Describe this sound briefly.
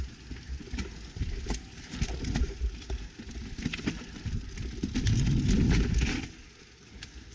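YT Capra mountain bike ridden down a rough, rooty trail: a continuous rumble of tyres over dirt, with many sharp knocks and the rattle of chain and frame over bumps.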